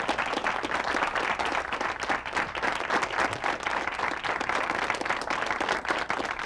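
Studio audience of a few dozen people applauding in welcome, a dense, steady clatter of many hands that dies away shortly before the end.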